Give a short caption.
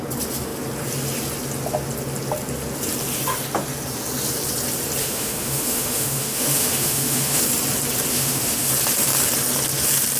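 Liver, bean sprouts and vegetables sizzling as they are stir-fried in a wok over a gas burner.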